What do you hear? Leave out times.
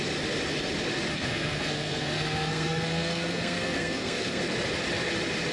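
Heavy wind rush over the microphone of a motorcycle riding at road speed, with the bike's engine running underneath as a steady low drone whose pitch creeps slightly upward.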